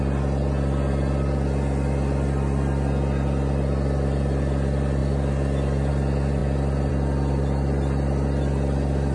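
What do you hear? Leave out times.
Garden tractor's engine running at a steady speed while the tractor drives across a lawn, an even, constant drone.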